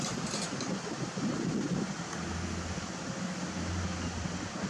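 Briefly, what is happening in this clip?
Komatsu PC200 hydraulic excavator digging in rock: its bucket scrapes and rocks knock and clatter against each other over the steady diesel engine.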